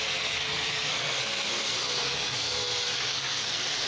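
A loud, steady rushing hiss that neither rises nor falls.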